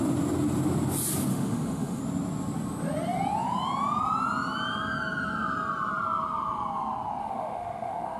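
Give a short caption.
A fire engine's diesel engine pulls away under load.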